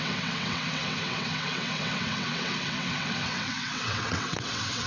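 Steady kitchen hiss with a low hum underneath, broken by two sharp clicks a fraction of a second apart near the end.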